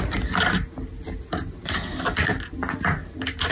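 Irregular plastic clicks, knocks and rustling as a wall-mounted catnip ball toy is handled and fitted to the side of a desk, with one sharper knock a little over two and a half seconds in.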